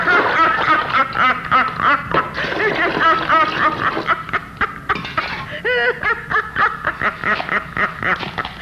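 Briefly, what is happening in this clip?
A witch's high-pitched cackling laughter, fast and unbroken, in several long peals separated by short pauses.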